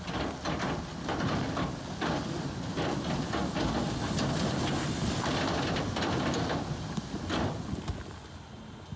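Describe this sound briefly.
Rocks and soil clattering and tumbling as heavy earthmoving machinery works a load of rock, over a heavy machine's running engine.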